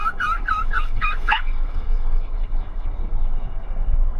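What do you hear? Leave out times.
Wild turkeys gobbling in repeated bouts of fast, rattling gobbles.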